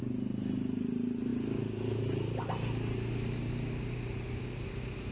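Close passing road traffic: the low, steady engine of a tour bus pulling past, mixed with motorcycle engines going by.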